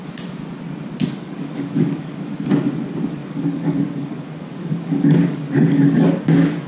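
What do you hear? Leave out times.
Hands taping a string end onto a PVC tube: rustling handling noise and tape sounds, with a few short, sharp clicks and snips, some from scissors.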